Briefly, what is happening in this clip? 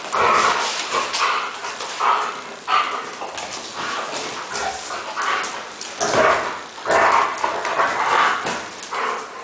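Vizsla dog barking and whining in short, irregular outbursts while playing tug-of-war with a rope toy, its claws clicking and scrabbling on the tile floor.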